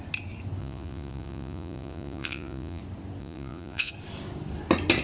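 A metal spoon clinking against a small ceramic bowl while scooping out thick syrup: a few separate clinks, the sharpest about four seconds in, then a quick run of clinks near the end.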